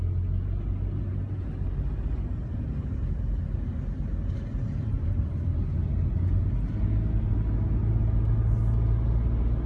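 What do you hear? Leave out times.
A car's engine and tyre noise on a wet road, heard from inside the cabin.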